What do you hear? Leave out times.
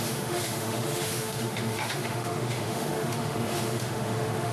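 Biryani cooking in a large pot: a metal ladle stirs and scrapes the food with occasional sharp clinks, and the food sizzles over a steady low hum.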